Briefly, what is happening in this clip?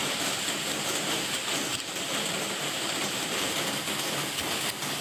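Heavy rain falling steadily, a dense even hiss, with a few faint taps of a knife cutting calamansi on a bamboo cutting board.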